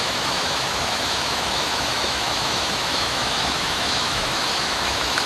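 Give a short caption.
Steady rushing of running water.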